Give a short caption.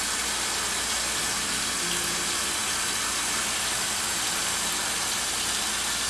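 Kitchen tap running steadily, its stream of water pouring into a stainless steel pressure cooker pot, filling it over chicken pieces.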